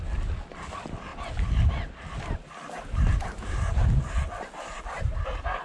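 A young tracking dog panting as it works a blood trail on a long leash, with irregular low thuds of footsteps over moss and rock.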